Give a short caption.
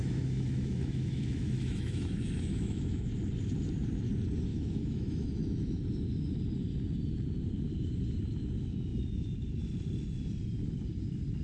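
Turbocharged diesel engine of a Thai long-tail racing boat running under way, a loud low drone with a thin high whistle that glides slowly down in pitch.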